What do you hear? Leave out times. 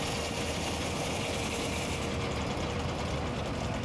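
Portable steam engine driving a sawmill, running steadily with a constant mechanical noise and a faint steady whine.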